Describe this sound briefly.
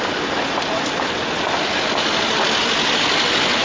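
Steady street traffic noise, mostly an even hiss of passing vehicles, with a few faint ticks.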